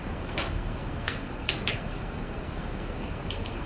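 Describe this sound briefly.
About a dozen light clicks at uneven intervals as a hex key works the bolts of a bicycle handlebar stem.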